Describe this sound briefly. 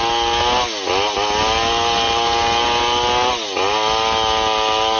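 Stihl 070 chainsaw's big two-stroke engine ripping lengthwise through a log.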